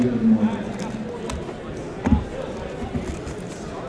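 A man's voice briefly at the start, then a single dull thump about two seconds in as a small cardboard box of trading cards is set down on the table, with light handling clicks around it.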